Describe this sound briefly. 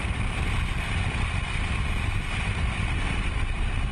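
Steady wind rush and buffeting on a camera mounted outside a BMW driven at track speed, with the car's engine running underneath.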